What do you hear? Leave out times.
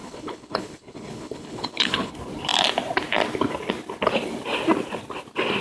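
A person biting and chewing chunks of cornstarch close to the microphone.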